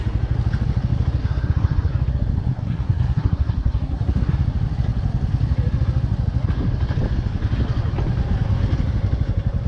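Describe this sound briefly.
Motorcycle engine running steadily, a dense low rumble.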